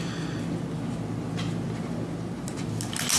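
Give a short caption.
Light handling noises on a tabletop.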